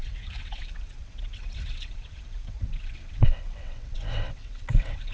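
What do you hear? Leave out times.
Water splashing and lapping against the side of a boat where a hammerhead shark is held alongside, over a low rumble.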